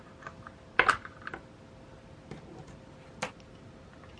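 Hard plastic clicks and knocks as a DeWalt bit case is worked apart with a plastic pry tool to remove its belt clip. A sharp click comes right at the start, a cluster about a second in, and another near three and a half seconds.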